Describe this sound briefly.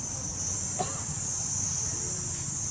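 Insect chorus, a steady high-pitched buzz that wavers slowly, over a low rumble.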